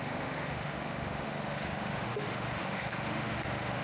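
Steady low hum of a distant boat engine over light wind and gentle water at a rocky shore, with one small sharp click a little past halfway and two fainter ticks near the end.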